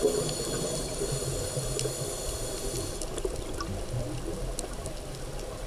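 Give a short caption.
Scuba diver's exhaled air bubbling out of the regulator underwater.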